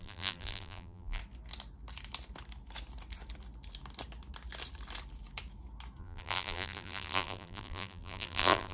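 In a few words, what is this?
card pack wrapper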